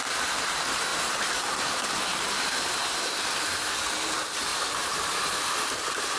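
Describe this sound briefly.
Model trains running on a layout.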